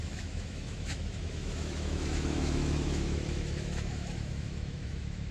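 Low, steady hum of a passing motor vehicle's engine, growing louder about halfway through and then easing off.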